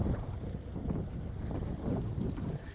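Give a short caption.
Wind buffeting the microphone out on open water.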